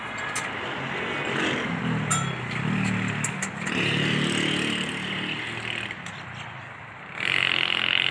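Motor vehicle engine running nearby, with a steady noisy background that swells louder twice in the middle and again near the end.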